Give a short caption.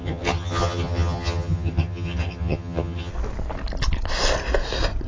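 Close-miked chewing and biting of soft steamed chicken momos, full of short wet mouth clicks and smacks.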